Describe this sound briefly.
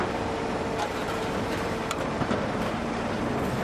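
Kajman 600 alligator scrap shear running with a steady hum while it cuts steel profiles.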